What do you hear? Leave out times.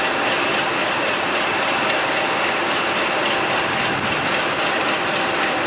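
English Electric Class 50 diesel locomotive standing at a platform with its engine running steadily, a high whine held over the engine noise.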